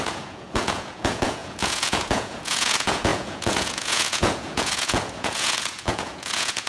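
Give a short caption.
Multi-shot aerial firework firing shot after shot.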